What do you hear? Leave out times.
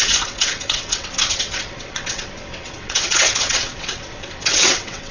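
A thick foil trading-card pack wrapper being torn open and crinkled by hand, in irregular crackly rustles with a few louder rips. The pack is tough and brutal to open.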